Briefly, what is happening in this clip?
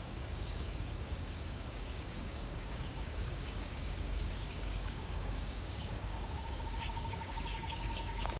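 Steady, high-pitched drone of a daytime insect chorus in scrub forest, unbroken.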